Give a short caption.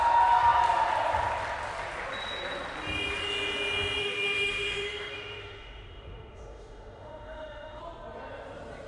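Indoor basketball game sounds in an echoing sports hall: loud shouting voices around a shot at the basket, with the ball bouncing and short knocks on the wooden court.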